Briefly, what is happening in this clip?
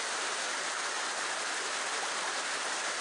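Small rocky creek running steadily over stones in a shallow riffle.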